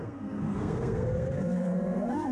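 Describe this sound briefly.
FPV freestyle quadcopter's brushless motors and propellers whining as it flies.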